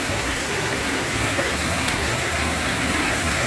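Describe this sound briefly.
Steady rain falling on a street and pavement, an even, unbroken hiss.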